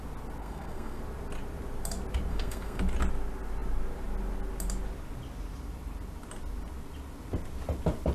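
Scattered keystrokes on a computer keyboard and mouse clicks, with several clicks close together about seven and a half seconds in.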